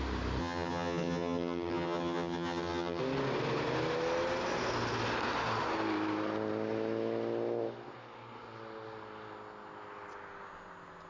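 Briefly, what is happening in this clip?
Car engines revving hard as cars accelerate away along a street.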